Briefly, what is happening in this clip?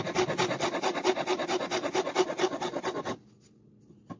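A metal file rasping a pallet-wood hatchet handle with rapid back-and-forth strokes. The strokes come in three bouts.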